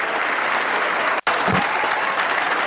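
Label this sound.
ambient noise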